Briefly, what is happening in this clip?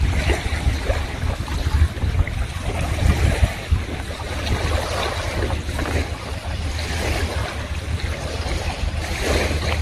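Wind buffeting the microphone outdoors: an uneven low rumble that swells and fades, with a faint hiss of open-air ambience above it.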